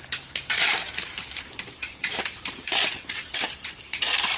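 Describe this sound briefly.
Metal hand tools scraping and clinking against gravel and concrete during construction work, in quick, irregular strokes.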